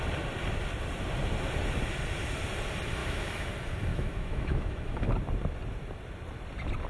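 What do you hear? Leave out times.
Typhoon wind buffeting the microphone with a heavy rumble, over large storm waves breaking and surging in foam against a rocky sea cliff. The surf swells and eases in waves.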